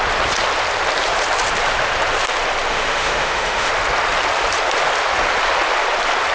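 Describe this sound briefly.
Stream water rushing steadily among boulders.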